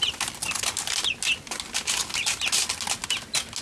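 Three-week-old chicks stepping, scratching and pecking on a newspaper-lined cardboard box floor: a stream of paper crinkles and sharp taps, with a few short peeps.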